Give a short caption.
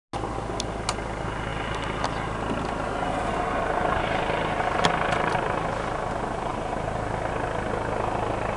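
Helicopter hovering at a distance, a steady drone of engine and rotor with a constant pitch.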